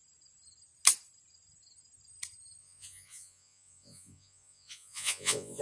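Sharp metallic click from an emptied gun's action being worked, about half a second in, then a fainter click a second and a half later and a few more clicks near the end. Insects trill steadily underneath.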